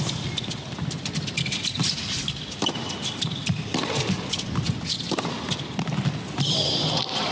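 Tennis rally on a hard court: a series of sharp racket strikes on the ball at irregular intervals, with players' footwork between them. About seven seconds in, the crowd starts cheering and applauding as the point ends.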